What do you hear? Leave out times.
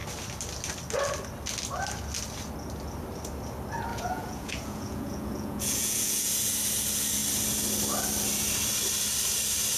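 Thick porterhouse steaks sizzling loudly on a searing hot cast iron grill grate over charcoal.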